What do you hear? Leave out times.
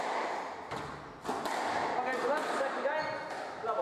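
A squash rally: the ball striking rackets and the court walls again and again at irregular intervals, echoing in the enclosed court, with short high squeaks of shoes on the wooden floor.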